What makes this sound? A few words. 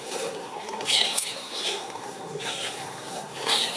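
animal call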